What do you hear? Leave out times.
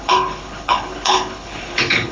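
Wooden spoon stirring spinach and mushrooms in an enamelled cast-iron pot.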